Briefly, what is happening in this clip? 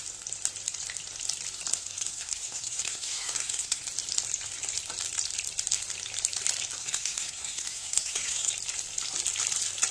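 Battered chicken strips frying in hot oil in a steel wok: dense, steady crackling and sizzling.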